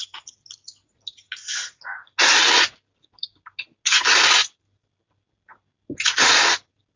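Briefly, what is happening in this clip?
Close-miked eating: bites and crunchy chewing of watermelon and other food in separate mouthfuls.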